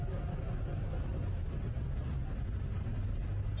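Steady low rumble of vehicles driving slowly through a covered concrete parking deck: a motorcycle passing, then a large bus pulling in.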